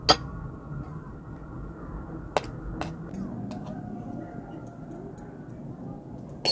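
Spoons clinking against plates as two people eat: about five short, sharp clinks, the loudest just after the start and again near the end, over a faint low background.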